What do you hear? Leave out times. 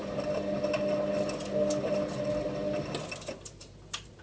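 Hotpoint WMA34 front-loading washing machine during a quick wash: the drum motor hums steadily while the laundry tumbles, with light knocks.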